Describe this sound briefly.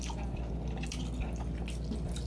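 Close-up wet mouth sounds of someone eating instant noodles in broth: small wet clicks of chewing and slurping.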